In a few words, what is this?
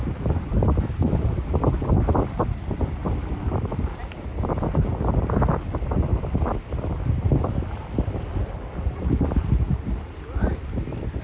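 wind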